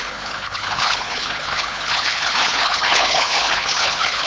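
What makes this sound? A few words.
water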